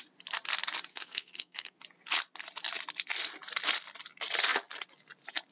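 A foil trading-card pack wrapper being torn open and crinkled by hand, then the cards slid out of it: a dense run of crinkling rustles that stops shortly before the end.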